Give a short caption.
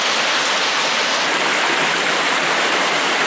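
Steady rush of flowing water.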